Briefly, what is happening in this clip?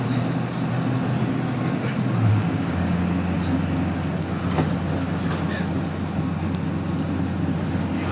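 School bus engine and road noise heard from inside the moving bus.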